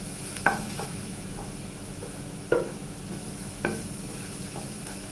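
Minced garlic frying quietly in a non-stick pan as a plastic slotted spatula stirs it, knocking and scraping on the pan five times at uneven intervals, over a steady low hum.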